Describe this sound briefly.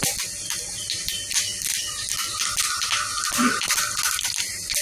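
Mustard seeds and urad dal spluttering in hot oil in a small tempering pan.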